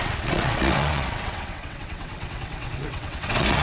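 Honda XR200 single-cylinder four-stroke motorcycle engine idling, blipped on the throttle so its pitch rises and falls briefly about half a second in, around one second and near three seconds.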